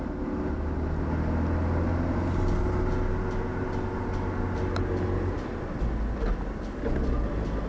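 Car engine and road noise heard from inside the cabin while driving: a steady low rumble and hum whose pitch drops lower about six seconds in, with a few faint clicks.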